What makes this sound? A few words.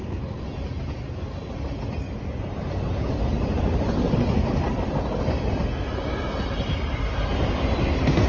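freight train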